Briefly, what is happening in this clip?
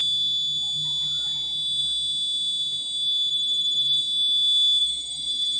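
Piezo buzzer on an embedded alarm board sounding one steady, high-pitched continuous tone: the gas alarm, set off by smoke held to the gas sensor.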